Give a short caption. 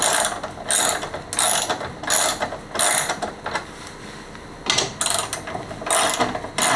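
Hand ratchet wrench clicking in several runs with pauses between them, as the mounting bolts of a newly fitted exhaust muffler are done up.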